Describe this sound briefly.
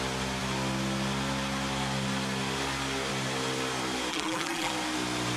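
Supermoto motorcycle doing a burnout: the engine is held at high revs while the rear tyre spins against the floor. The sound stays loud and steady.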